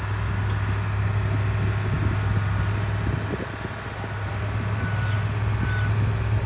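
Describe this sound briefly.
Diesel engine of heavy earthmoving machinery working, a steady low hum that dips briefly in loudness a few times as the load changes.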